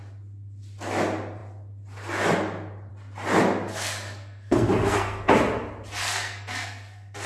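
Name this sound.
plastering trowel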